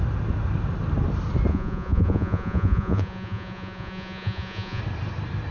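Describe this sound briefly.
Distant jet aircraft engines.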